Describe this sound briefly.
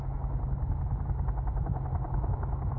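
Helicopter flying low at a distance.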